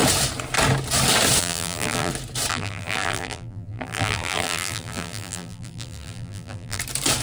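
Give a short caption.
Bottles and jars set down one after another on a stone kitchen countertop, giving sharp knocks and thunks, with stretches of rustling in between as groceries are unpacked.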